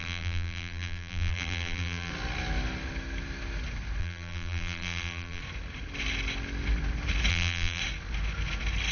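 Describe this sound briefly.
Motorcycle engine running under way, rising in pitch several times as it accelerates, over heavy wind rumble on a helmet-mounted camera.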